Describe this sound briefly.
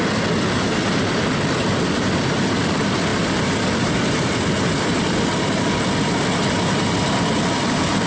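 Yanmar AW82V rice combine harvester running steadily while cutting rice: engine, cutter bar and threshing mechanism together make a dense, even mechanical noise that does not let up.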